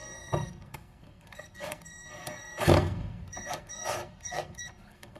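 Cordless drill driving screws into wood, its motor whining in several short runs that start and stop, with a few clicks and one loud thump about two and a half seconds in.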